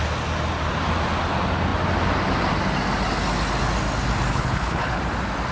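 Steady engine and road noise of a car driving slowly, heard from inside the cabin through a dashcam microphone: a low engine hum under an even hiss.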